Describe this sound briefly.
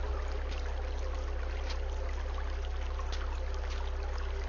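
Eerie film ambience: a steady deep drone with faint sustained tones above it and scattered soft ticks and crackles, with a faint trickling-water quality.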